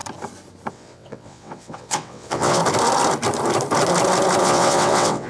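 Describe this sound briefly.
Computerized sewing machine stitching in short runs.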